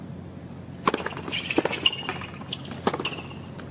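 Tennis serve and rally on a hard court: sharp racket-on-ball hits, the first about a second in, with ball bounces and short, high shoe squeaks between the shots.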